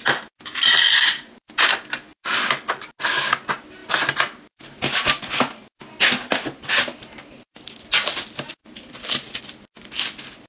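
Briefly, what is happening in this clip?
Hands setting clear plastic organizer trays and spiral notebooks into a desk drawer: a run of clicks, taps and short rustles of plastic and paper.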